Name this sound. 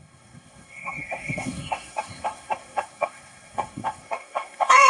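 chicken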